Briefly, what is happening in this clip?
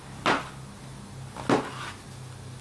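Kitchen knife chopping mushrooms on a cutting board: four separate, unevenly spaced knocks of the blade striking the board, the last one the loudest.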